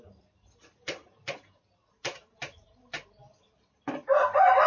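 A rooster crowing once, a loud call of nearly two seconds near the end. Before it, five short sharp taps.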